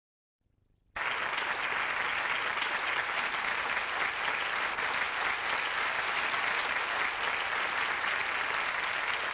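After a brief silence, a crowd of children starts applauding about half a second in and keeps clapping steadily.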